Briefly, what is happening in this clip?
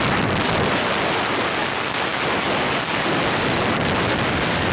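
Steady, loud rush of airflow inside a glider's cockpit in flight, with wind buffeting the microphone.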